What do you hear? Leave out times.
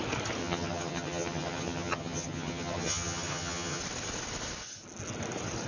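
Miniature live steam locomotive running along its track, a steady rushing noise of wheels on rail and working steam.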